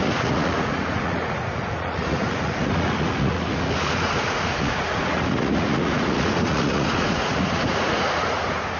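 Wind buffeting the microphone over a steady wash of water, in gusts that are strongest a little past the middle.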